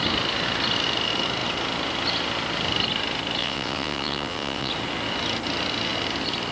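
Steady outdoor background hiss on an old camcorder recording, with a thin constant high tone and faint short high chirps about once a second.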